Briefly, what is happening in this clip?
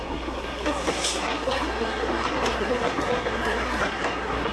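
NER 1903 Autocar, a single petrol-electric railcar, approaching along the track with a steady hum and wheel clicks over the rail joints that grow louder and come faster as it nears.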